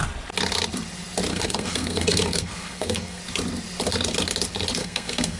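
Computer keyboard typing: quick, irregular keystrokes, faint, over a steady low hum.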